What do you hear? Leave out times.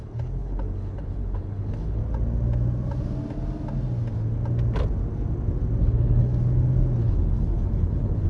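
Car engine and road noise heard from inside the cabin, with the turn indicator ticking evenly.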